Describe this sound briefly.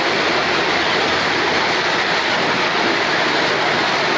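Ride-on miniature railway train running along a raised track: a steady rushing rumble of the wheels on the rails.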